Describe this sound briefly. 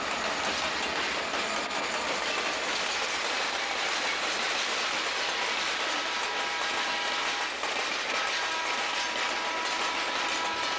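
Diesel locomotive air horn sounding for a grade crossing: a few short, broken blasts.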